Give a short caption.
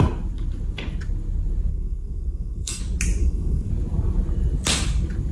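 Sharp clicks and snaps of a pin-like tool working at the rubber neck of a liquid-filled balloon.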